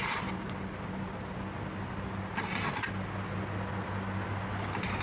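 Small metallic clicks and clinks of brass lock pins and tweezers being handled while pinning up a padlock's key plug, in three short clusters: just after the start, around two and a half seconds in, and near the end.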